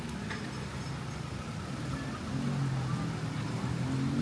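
Street traffic: a motor vehicle's engine running close by, growing louder and slightly higher in pitch through the second half, over general traffic noise.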